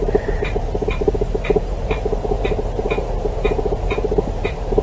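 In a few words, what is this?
camera autofocus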